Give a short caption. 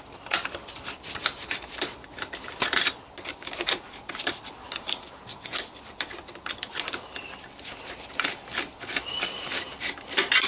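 Screwdriver blade clicking and scraping against a small screw as it is worked into the brass condensate catch tank of a Stuart steam engine: irregular light metallic clicks.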